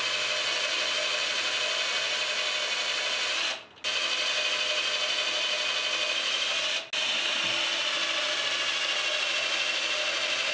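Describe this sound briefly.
Electric drill running a twist bit into a bolt snapped off inside a transmission housing, drilling it out.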